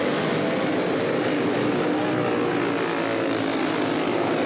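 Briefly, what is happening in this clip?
Several junior champ karts racing together, their small engines running hard at high revs in a loud, continuous, overlapping drone whose pitches waver up and down.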